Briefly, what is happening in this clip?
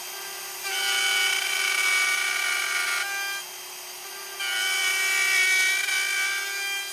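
Compact trim router with a flush-trim bit running steadily while routing a recess into a wooden gun stock through a template jig.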